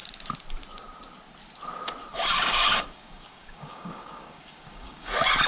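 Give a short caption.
Kayak paddle strokes.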